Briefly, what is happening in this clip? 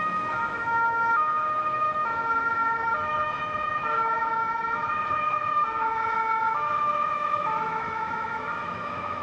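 Road traffic noise.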